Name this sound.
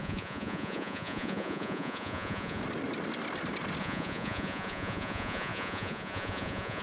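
tractor engine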